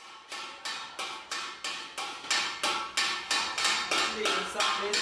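A hammer driving a steel chasing punch into a copper sheet, in a steady rhythm of about four sharp, ringing metallic blows a second: repoussé shaping of copper by hand.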